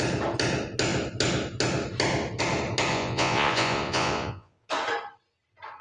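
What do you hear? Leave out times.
Hammer tapping small nails to fix a carved wooden ornament piece onto a moulded wall panel.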